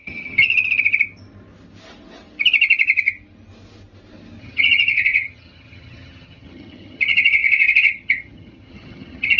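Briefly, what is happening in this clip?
Yellow-vented bulbul's female call.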